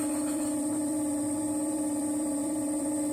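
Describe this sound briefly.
Electric potter's wheel motor running with a steady hum, with a thin high whine above it.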